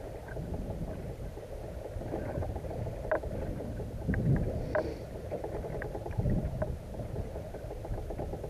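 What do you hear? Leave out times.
Water lapping against the hull of a small boat drifting at sea, a low steady rumble under it, with scattered light knocks and clicks from the boat and gear.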